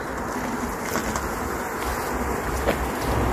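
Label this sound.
bee swarm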